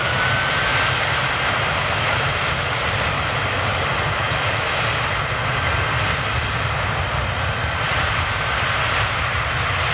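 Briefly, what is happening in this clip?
Airbus A319-132's twin IAE V2500 turbofan engines at takeoff power during the takeoff roll.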